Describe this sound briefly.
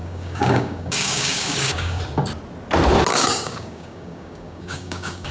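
A run of kitchen food-prep sounds: dry rice grains rustling as a hand scoops into a glass jar, a handheld can opener working around a can, and repeated clinks and clatters of utensils and dishes.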